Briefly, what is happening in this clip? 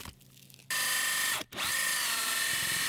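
Cordless DeWalt drill driving a 5-inch bi-metal hole saw with a pilot bit through asphalt roof shingles and the roof deck beneath, to cut the opening for a bathroom fan vent cap.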